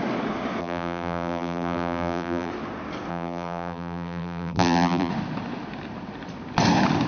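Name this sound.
fireworks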